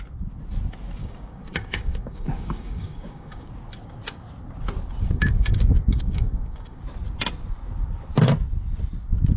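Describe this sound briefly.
Metal hand tools and engine parts clicking and clinking as they are handled, over a rumble of handling noise.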